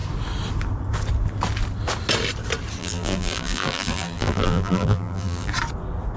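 Factory 6x9 speakers and their metal brackets being worked loose by hand from a car's rear deck: scattered clicks, knocks and scrapes, with a burst of sharp knocks in the middle and a short scrape near the end.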